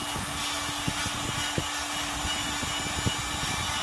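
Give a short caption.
PRO Scientific PRO250 laboratory homogenizer with a 10 x 115 mm generator probe switching on and spinning up.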